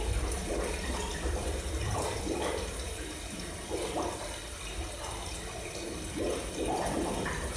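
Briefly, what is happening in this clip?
Running water.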